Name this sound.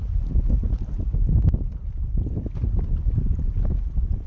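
wind noise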